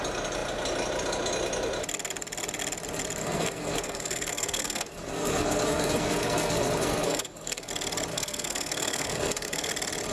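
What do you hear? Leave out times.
Belt-driven wood lathe spinning an oak dowel while a rasp is held against it.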